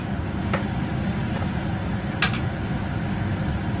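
Chopsticks clicking a few times against a metal wok while stirring simmering pork, the sharpest click about two and a half seconds in, over a steady low kitchen hum.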